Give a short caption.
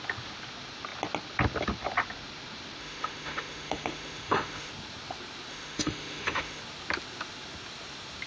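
Sparse, irregular clicks of a computer mouse and keyboard, some in quick pairs.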